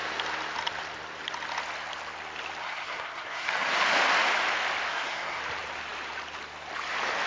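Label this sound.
sea waves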